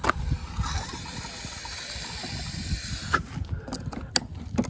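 A few sharp plastic clicks and knocks as the suction hose's connector is pushed onto the Hyundai HYB80 pressure washer's water-inlet filter, over a low rumble of handling noise.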